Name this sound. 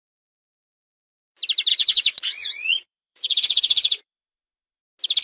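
songbird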